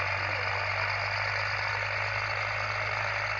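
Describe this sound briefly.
Diesel tractor engine running steadily under load while pulling disc harrows, a constant low engine note under a broad rushing noise.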